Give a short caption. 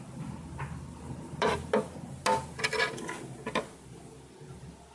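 Handling noise as metal feeding tongs and a plastic tub are handled: five sharp clicks and taps.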